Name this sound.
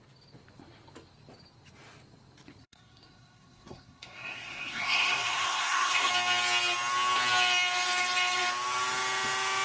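rotary tool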